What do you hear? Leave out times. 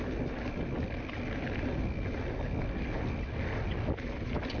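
Wind buffeting the microphone of a camera riding along on a mountain bike, a dense low rumble with scattered knocks and rattles from the bike over rough ground.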